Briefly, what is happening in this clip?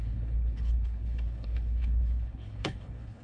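A thin PVC sheet being handled.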